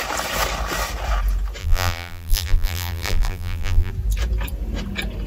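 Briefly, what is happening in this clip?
A person chewing a bite of steak fajita wrapped in a flour tortilla that was pan-crisped in oil, with many small, sharp crunches scattered throughout.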